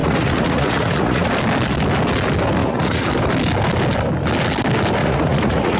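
Loud, steady wind rush buffeting the microphone over the rumble of a train running at high speed.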